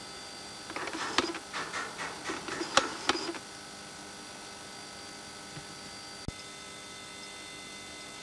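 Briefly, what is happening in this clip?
Vintage Philips battery charger running under load with a faint steady hum.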